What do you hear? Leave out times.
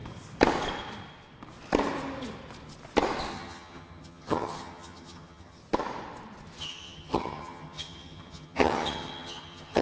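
Tennis baseline rally on a hard court.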